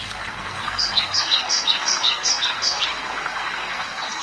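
Birdsong over running water. A bird repeats a short falling note about three times a second for a couple of seconds, and a quicker trill begins near the end.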